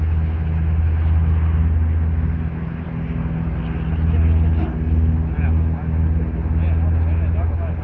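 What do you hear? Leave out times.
Crawler excavator's diesel engine running steadily, with a few sharp knocks as old wooden railway sleepers are dropped into its bucket.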